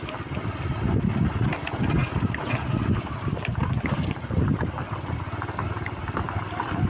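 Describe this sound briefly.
Wind buffeting the microphone in gusts, with irregular knocks and scuffs as it moves along a stony dirt road.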